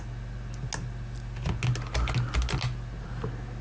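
Scattered clicks of a computer keyboard and mouse: a couple of single clicks, then a quick run of light clicks about two seconds in, with a soft low thud among them.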